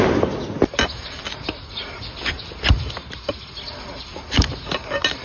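Large flat hoof-trimming blade cutting through a donkey's hoof on a wooden stool: a brief scuffing noise at the start, then a handful of separate sharp chopping knocks as the blade cuts through and strikes the stool top.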